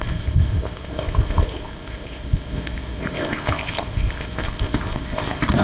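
Inflatable kayak on open water: low wind rumble on the microphone with scattered light knocks against the hull. Near the end come a few louder thuds as the dog pushes off the bow to jump.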